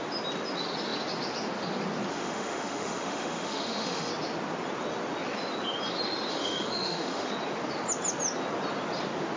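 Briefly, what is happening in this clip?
Countryside ambience: small songbirds chirping and singing in short, repeated phrases throughout, over a steady, even rushing background noise.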